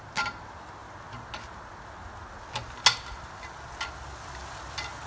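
About seven scattered sharp clicks and light knocks at uneven intervals, a couple with a brief ringing edge, the loudest a little past halfway through.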